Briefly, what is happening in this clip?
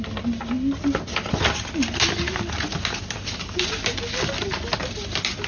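Sheet of paper rustling and crinkling as it is handled and folded by hand.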